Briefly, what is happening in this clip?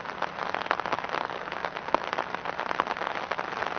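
Steady rain falling, a dense, even crackle of many small drops.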